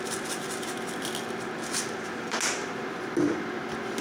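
Seasoning shaker shaken over a mixing bowl: a soft rapid rattle of shakes that stops about a second in. Then a brief scrape and a single sharp knock about three and a half seconds in, as the shaker is set down on the counter.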